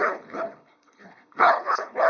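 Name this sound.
dog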